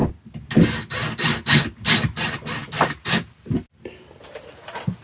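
Handling clicks and knocks as a LEGO car is set onto a 3D-printed wall bracket: a quick run of about ten sharp clicks, roughly three a second, the first the loudest, then a few faint ticks.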